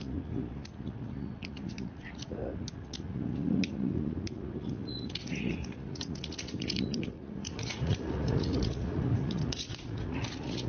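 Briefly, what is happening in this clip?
Tablets and capsules being pushed out of plastic-and-foil blister packs: a run of sharp clicks and foil crackling from handling in the hands.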